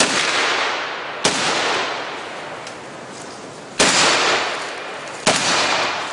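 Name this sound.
rifle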